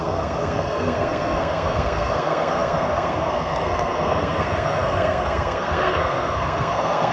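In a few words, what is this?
jet engine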